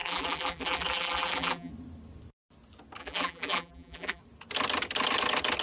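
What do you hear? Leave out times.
Electric typewriter being typed on in runs of rapid keystrokes with short pauses between them, over a low steady hum.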